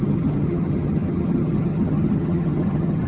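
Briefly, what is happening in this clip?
Steady low roar of a Boeing 737-200's Pratt & Whitney JT8D turbofan engines and rushing air, heard from inside the cabin beside the wing as the jet descends to land.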